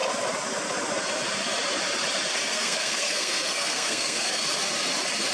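Steady background hiss, even throughout and strongest in the upper range, with no distinct event.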